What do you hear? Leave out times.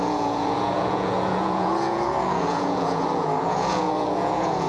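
A field of 410 sprint cars racing on a dirt oval: many methanol-burning V8 engines make a loud, unbroken drone. Their pitch keeps rising and falling as the cars circle the track.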